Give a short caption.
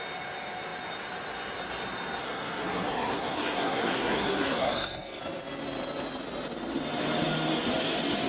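Electric-locomotive-hauled passenger train rolling past close by: steady wheel and coach rumble that swells as the coaches pass and fades as the train moves away.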